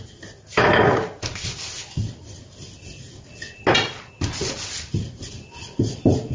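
Wooden rolling pin rolling out spinach paratha dough on a countertop, a soft rub with each stroke. Two longer strokes come first, then quicker short strokes near the end.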